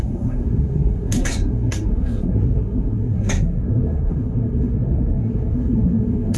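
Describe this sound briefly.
Steady low hum inside a stationary electric train's driver's cab, broken by a series of sharp clicks of switches and buttons being worked on the control desk.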